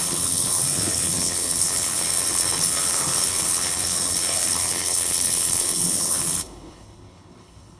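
Tattoo machine buzzing steadily as it works, then cutting off suddenly about six and a half seconds in.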